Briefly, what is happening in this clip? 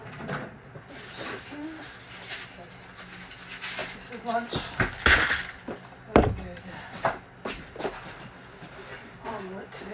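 Irregular knocks and clatter of things being handled and set down on a wooden kitchen counter.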